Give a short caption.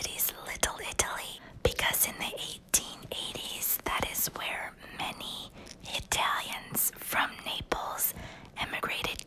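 A person whispering continuously, close to the microphone.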